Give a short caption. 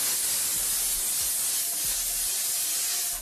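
A shaken bottle of sparkling drink spraying out past a thumb held over the neck.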